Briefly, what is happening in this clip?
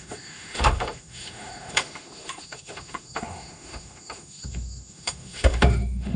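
Clicks, clunks and scrapes of a hydraulic bottle jack being let down and pulled out from under a van's rear leaf spring.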